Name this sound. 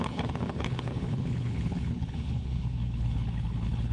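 car engine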